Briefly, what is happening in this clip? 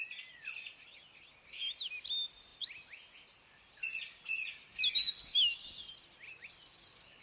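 Wild birds singing.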